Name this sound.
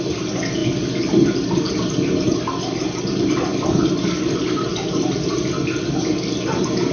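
water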